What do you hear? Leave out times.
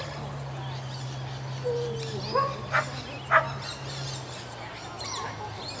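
A dog whining in short, high-pitched whimpers, repeated a dozen or so times with gaps between, over faint bird chirps and a low steady hum.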